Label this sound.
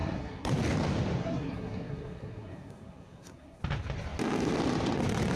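fireworks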